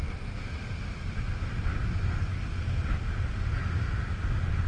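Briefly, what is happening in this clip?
Wind buffeting the microphone as a heavy low rumble, over the steady wash of surf breaking on rocks.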